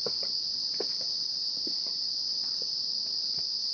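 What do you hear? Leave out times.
Dense insect chorus at dusk: a steady, high-pitched, unbroken trill, with scattered faint short chirps underneath.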